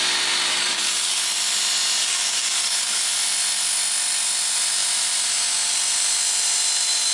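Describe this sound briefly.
Work Sharp Ken Onion Edition electric belt sharpener running, its coarse-grit belt grinding the steel edge of a machete.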